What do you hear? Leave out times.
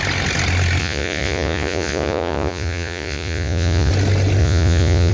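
Rolls-Royce Griffon 74 V12 engine of a Spitfire XIV idling on the ground, propeller turning, a steady deep running sound.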